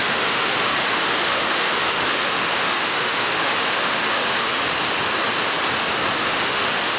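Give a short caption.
Heavy rain pouring down, a loud steady hiss that does not let up.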